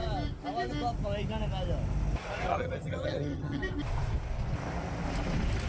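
Steady engine and road rumble of a moving bus, heard from inside the cabin, with people's voices over it.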